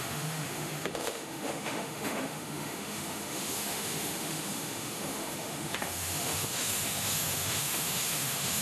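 Spiced onion-tomato masala sizzling in a wok over a gas flame, stirred with a wooden spatula that knocks lightly against the pan a few times. The sizzle gets louder about halfway through.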